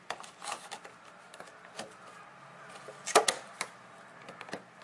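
Clear plastic lid being fitted onto a plastic seedling box: a scatter of light plastic clicks and taps, with the sharpest snaps about three and a half seconds in and again near the end.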